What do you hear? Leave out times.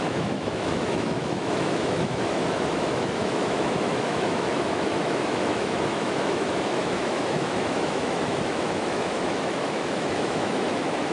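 Ocean surf breaking close by and washing up the sand: a steady, continuous rush of water.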